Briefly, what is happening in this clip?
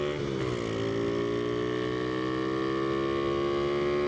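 Honda Revo Absolute single-cylinder four-stroke motorcycle fitted with an aftermarket Tsukigi exhaust, accelerating on the road.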